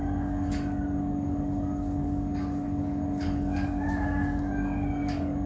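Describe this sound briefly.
A steady low mechanical hum.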